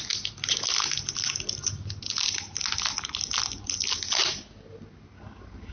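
Clear plastic zip-lock bag crinkling and rustling in the hands as red modelling clay is pulled out of it. The crinkling stops about four and a half seconds in.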